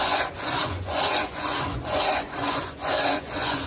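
Hand saw cutting across a small wooden block, its teeth rasping through the wood in steady back-and-forth strokes, about two a second.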